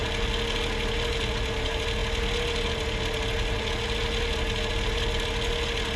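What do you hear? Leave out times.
Truck driving, heard from under its front axle.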